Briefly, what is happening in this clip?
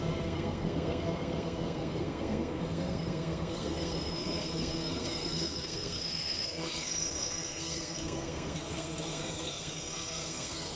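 Loaded freight train's steel gondola wagons rolling past with a steady rumble and rattle.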